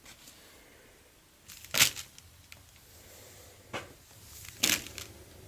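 Cable handling and plugging in: three short sharp clicks or knocks, about two, four and five seconds in, over faint room noise.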